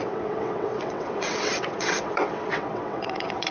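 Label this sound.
MIG welder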